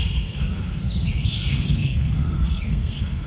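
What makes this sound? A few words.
bird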